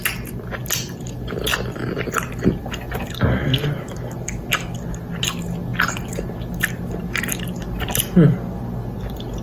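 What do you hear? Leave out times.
Close, quiet mouth sounds of someone chewing a soft, chewy Sweet Tarts candy rope: many small wet clicks and smacks.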